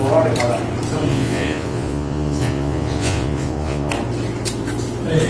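A person eating rice by hand: scattered small clicks and mouth sounds of chewing, over a steady low hum.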